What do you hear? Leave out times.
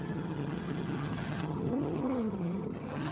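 Two modified Corvette V8s running on the street.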